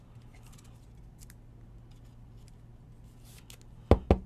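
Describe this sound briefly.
Clear rigid plastic card holder being handled as a trading card is slid into it: light scattered clicks and rubbing of plastic.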